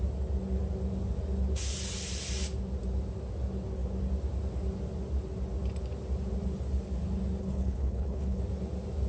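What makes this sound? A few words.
spray gun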